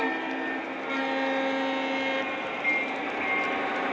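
Model diesel locomotive's built-in sound system blowing its horn: a blast that ends just after the start and a longer one about a second in, over the steady running noise of the train on the track, which grows louder near the end as it passes close.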